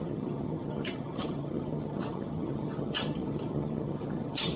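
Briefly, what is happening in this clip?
Close-up eating sounds of fried chicken eaten by hand.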